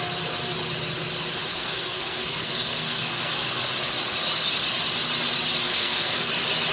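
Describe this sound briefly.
A 2005 Cadillac DeVille's 4.6-litre Northstar V8 idling, heard at the open engine bay.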